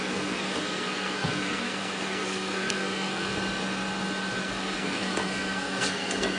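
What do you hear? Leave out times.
Robot vacuum cleaner running steadily.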